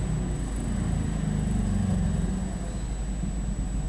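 A motor vehicle passing by, its engine hum and low rumble swelling to a peak about two seconds in, then fading.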